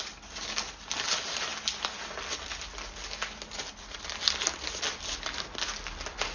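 Sego gele headwrap fabric rustling and crinkling irregularly as hands tuck and adjust its folds on the head.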